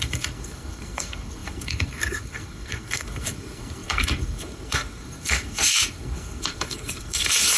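Fingers tapping and sliding on a plastic CD jewel case while working the paper booklet free from the cover's tabs: faint scattered clicks, then a short paper rustle near the end as the booklet comes out.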